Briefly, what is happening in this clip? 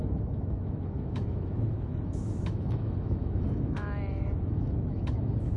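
Water taxi's engine running in a steady low rumble as the boat sits at the dock.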